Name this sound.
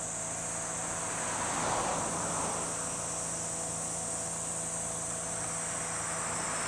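cicadas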